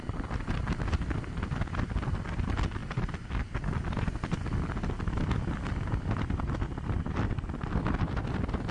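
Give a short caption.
Small motor scooter engine revving, its pitch rising and falling as the rider holds a wheelie.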